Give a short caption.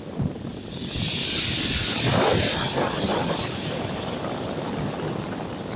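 Black Sea surf breaking on a pebble beach.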